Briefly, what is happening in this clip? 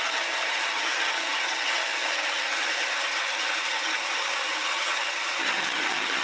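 Countertop blender running on high, blending ice with strawberries, blueberries and orange juice into a smoothie.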